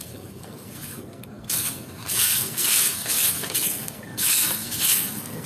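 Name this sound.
broom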